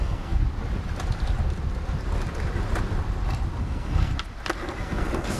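Wind buffeting the microphone, a steady low rumble, with a few faint ticks and scrapes of hands working griptape onto a new skateboard deck.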